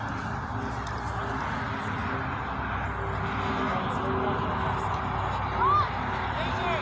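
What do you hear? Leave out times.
Distant voices of players and spectators calling out across a soccer field over a steady outdoor background noise.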